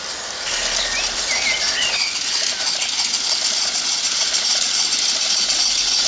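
Live-steam Gauge IIm garden railway locomotive running, a steady steam hiss with fast fine beats that grows louder suddenly under a second in. Birds chirp briefly in the background.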